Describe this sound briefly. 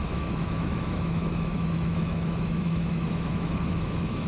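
Electric motor and propeller of a radio-controlled plane, heard from its own onboard camera in flight: a steady droning hum with a thin higher whine.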